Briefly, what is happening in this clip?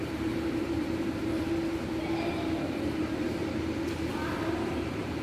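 Steady machinery hum in an indoor pool room, a constant drone with a low rumble beneath it that does not change.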